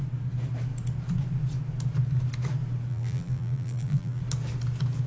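Computer keyboard typing and mouse clicks as a web form is filled in: short, irregular clicks over a steady low hum.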